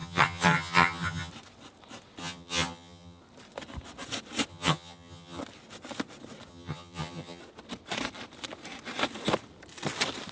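A knife slitting the packing tape and cardboard of a tall shipping box, heard as irregular scrapes, clicks and rustles of cardboard.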